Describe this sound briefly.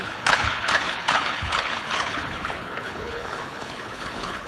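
Ice hockey play: skates scraping on the ice.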